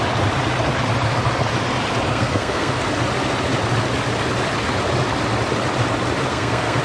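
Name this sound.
stream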